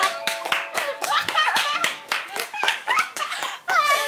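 A small group clapping rapidly and cheering with excited shouts and laughter, celebrating a win.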